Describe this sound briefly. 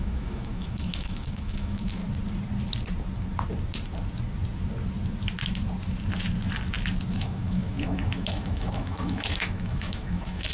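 A marker pen drawing on a pane of glass close to the microphone: scattered short scratches and taps of the tip against the glass, some in quick clusters, over a faint low hum.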